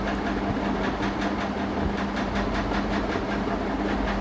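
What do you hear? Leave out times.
A steady mechanical hum with a fast, even ticking running through it.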